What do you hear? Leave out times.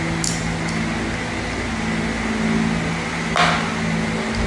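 Electric stand fan running with a steady hum.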